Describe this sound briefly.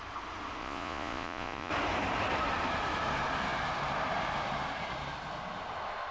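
Passing train: a Deutsche Reichsbahn class 211 electric locomotive hauling three passenger coaches runs through without stopping.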